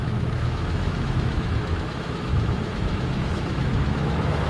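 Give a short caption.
Road traffic: a car drives past close by.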